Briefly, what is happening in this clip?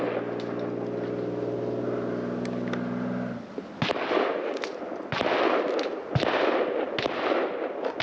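A volley of gunshots from deer hunters during a drive.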